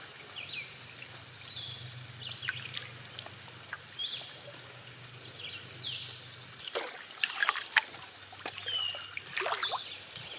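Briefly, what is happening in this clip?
Canoe paddle strokes: water pouring and trickling off the paddle blade.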